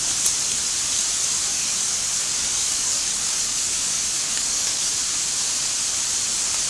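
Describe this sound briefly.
Steady high-pitched hiss from a camera trap's recording.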